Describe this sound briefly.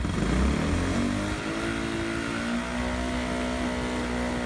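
A 212cc single-cylinder small engine is making a dyno pull on 93-octane fuel laced with 22% ethanol. It idles.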